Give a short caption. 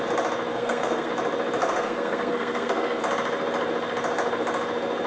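Milling machine running a gear cutter through a spur gear built up with silicon bronze weld, with coolant flowing over the cut.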